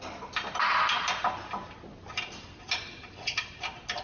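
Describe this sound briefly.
Light metallic clicks and clinks of a steel bolt being handled and threaded by hand into a skid-plate bracket on the frame.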